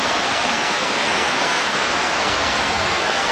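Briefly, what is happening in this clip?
Steady rushing of a stream over rocks, an even loud hiss that hardly changes.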